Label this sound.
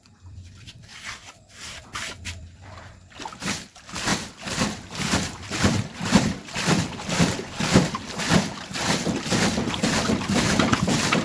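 water splashing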